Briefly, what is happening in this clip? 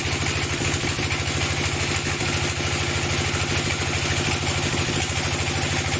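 Band sawmill running steadily, its blade cutting lengthwise through a long log: a constant low machine hum with a broad hiss of the cut over it.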